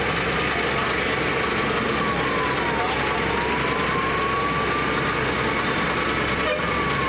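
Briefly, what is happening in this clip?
A fire truck's engine running steadily.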